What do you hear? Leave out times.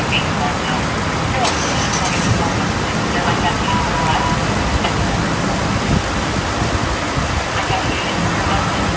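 A patrol car's engine idling close by.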